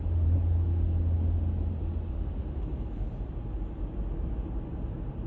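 Steady low rumble of a car heard from inside its cabin, swelling slightly for a second or two about half a second in.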